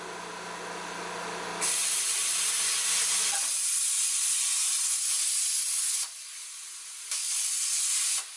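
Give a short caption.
Hand-held plasma cutter torch cutting rusted sheet steel, its compressed-air arc giving a steady loud hiss that stops and restarts several times.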